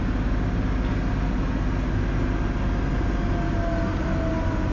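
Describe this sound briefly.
Mobile crane's diesel engine running steadily, with a whine that slowly drops in pitch.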